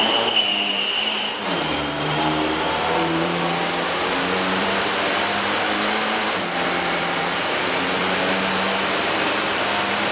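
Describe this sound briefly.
Car engine running under load on a chassis dynamometer during a power run, its pitch climbing in steps as the revs build.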